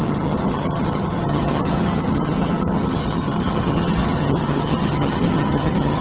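Steady hum and hiss of an ultrasonic system running in a water-filled resin tank, with a high steady whine over it.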